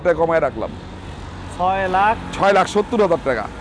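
Speech only: a man talking, over a faint low steady hum.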